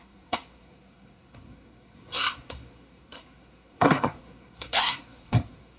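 Kitchen handling sounds while baking powder is measured out: a few sharp taps and clicks with short squeaky scrapes in between, the loudest about two-thirds of the way through.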